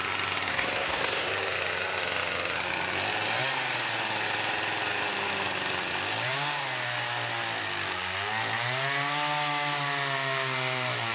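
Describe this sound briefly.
Chainsaw cutting through a wooden pole.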